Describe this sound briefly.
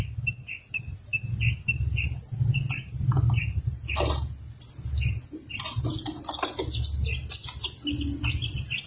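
Quails peeping.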